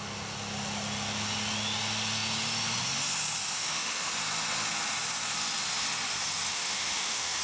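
Pulling tractor running flat out down the track, a loud steady engine noise with a high whine that climbs over a couple of seconds and then holds steady, cutting off suddenly near the end.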